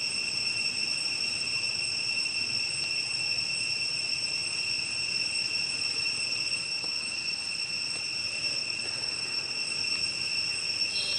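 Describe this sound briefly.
Insects droning in one steady, unbroken high-pitched tone with overtones above it.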